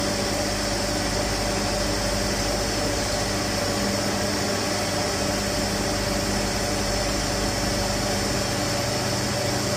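Vacuum pump running steadily on a vacuum-gauge calibration rig as the chamber pumps down: an even mechanical hum with a constant low drone and a steady mid-pitched tone over a soft hiss.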